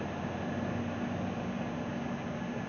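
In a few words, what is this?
fire engine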